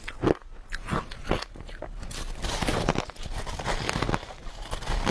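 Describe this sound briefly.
Freezer frost being bitten and chewed close to the microphone.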